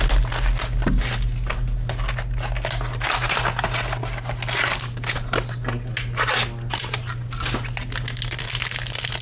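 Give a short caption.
A Bowman Sterling baseball card box and its wrapping being torn open by hand.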